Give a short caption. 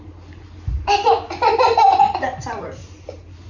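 Mostly quiet with a few faint taps.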